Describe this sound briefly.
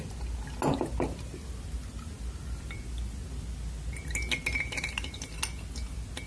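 A glass jar and a metal tea strainer clinking against a glass mug as a chamomile infusion is strained through it, with liquid dripping.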